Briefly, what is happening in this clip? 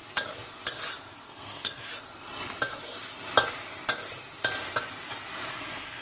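Spatula scraping and clacking against a wok while chicken wings are stir-fried in a thick sauce, over a steady sizzle.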